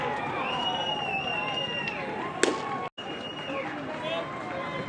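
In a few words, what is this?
catcher's mitt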